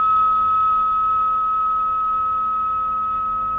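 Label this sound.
chime bar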